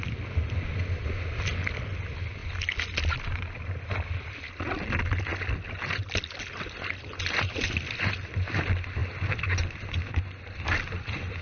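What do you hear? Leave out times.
Seawater rushing and splashing around a surfboard as it is paddled into a wave and ridden, heard from a GoPro on the board's nose. Wind and water buffet the microphone in a steady low rumble, with many sharp splashes.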